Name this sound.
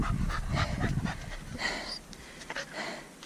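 dog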